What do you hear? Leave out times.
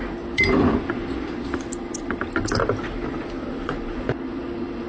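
Metal spoon clinking and scraping against a ceramic bowl as a thick gochujang sauce is scooped and stirred: scattered sharp taps, several of them loud, over a low steady hum.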